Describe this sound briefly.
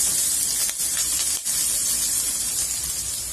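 Oil sizzling steadily under diced potato and carrot frying in a nonstick wok.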